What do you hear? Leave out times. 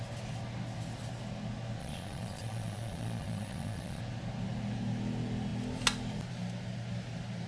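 A steady low hum, with a few sharp clinks of a utensil against a steel mixing bowl and a metal baking pan while cookie dough is scooped and shaped.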